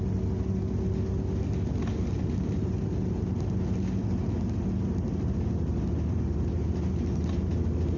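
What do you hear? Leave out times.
Inside a New Flyer XN40 natural-gas city bus on the move: a steady engine and drivetrain drone over road rumble, its pitch stepping up and down a few times as the bus changes speed.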